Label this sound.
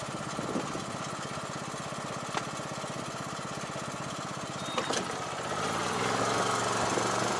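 rice transplanter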